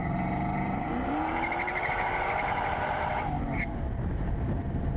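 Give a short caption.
LS-swapped Chevy C10 pickup's 5.3 V8 running on the road.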